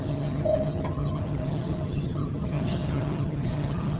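A monkey's single short squeak about a second in, over a steady outdoor background with faint bird chirps.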